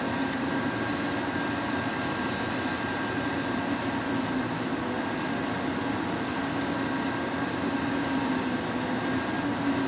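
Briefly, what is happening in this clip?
Caterpillar 330 hydraulic excavator's diesel engine running steadily under load as the machine works a heavy concrete block.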